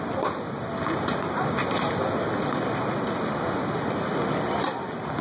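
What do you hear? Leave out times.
A tennis ball bounced on a hard court and struck with a racket on practice serves.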